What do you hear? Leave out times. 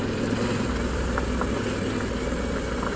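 Adventure motorcycle engine running at low speed on a gravel track, with tyre and wind noise on a helmet camera.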